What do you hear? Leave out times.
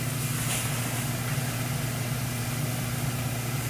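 Steady low room hum, with a few faint clicks and rustles of hands twisting hair into a bun and tying it with a hair tie.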